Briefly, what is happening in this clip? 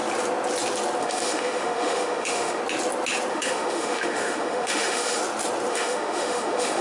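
Metal fork mashing cooked sweet potatoes in a glass baking dish: soft squashing and irregular clicks of the tines on the glass.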